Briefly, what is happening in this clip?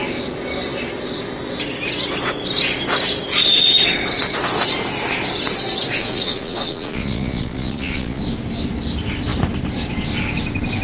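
Birds calling.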